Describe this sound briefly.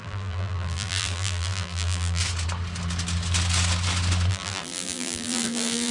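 Hands preparing fish on a table.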